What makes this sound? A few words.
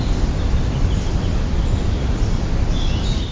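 songbird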